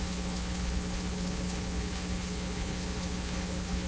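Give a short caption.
Steady electrical mains hum with a layer of hiss, a low buzz with many evenly spaced higher overtones; nothing else comes through.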